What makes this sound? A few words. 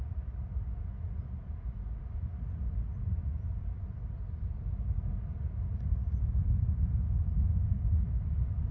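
ambient rumble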